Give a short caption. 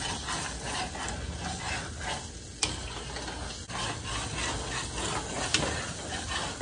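Scrambled eggs and maguey flowers being stirred in a stainless steel frying pan with a metal utensil, over a soft sizzle of frying. Three sharp clicks of metal on the pan.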